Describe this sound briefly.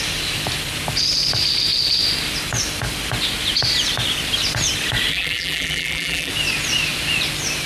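Several forest birds calling at once: trills, chirps and whistled notes overlapping.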